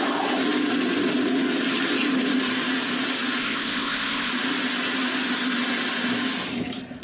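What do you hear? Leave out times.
Bathroom sink tap running steadily.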